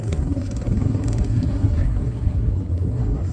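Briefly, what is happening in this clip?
A car driving on a dirt road, heard from inside the cabin: a steady low rumble of engine and tyre noise that runs on without a break.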